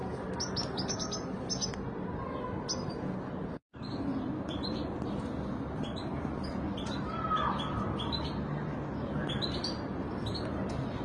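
European goldfinches chirping: quick clusters of short, high calls, with a brief break in the sound about three and a half seconds in.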